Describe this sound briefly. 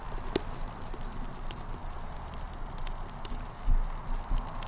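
Small redwood model house on fire: a steady rushing hiss of flames with scattered sharp pops and crackles from the burning wood, over a low rumble.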